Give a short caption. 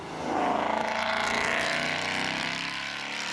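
2015 Ford Mustang GT's 5.0 V8 through a Roush axle-back and MRT H-pipe exhaust, driving up and past at full throttle.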